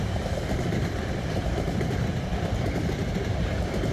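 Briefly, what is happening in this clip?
TasRail diesel freight train passing close by.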